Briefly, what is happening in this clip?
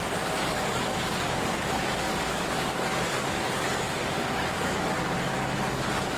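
Tour boat under way at sea: a steady rush of wind and water, with a low, even drone from the boat's engines underneath.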